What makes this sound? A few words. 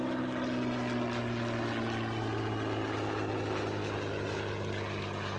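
propeller aircraft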